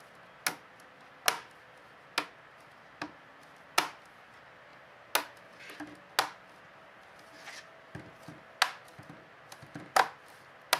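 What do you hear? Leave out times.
Plastic latch clips of a laptop display lid snapping loose one after another as the lid halves are pried apart.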